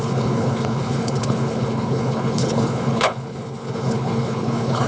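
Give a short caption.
A steady machine hum.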